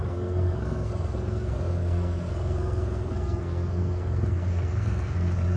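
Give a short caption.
Motorboat engine running steadily as the boat moves across open water, with a steady rush of water and wind noise.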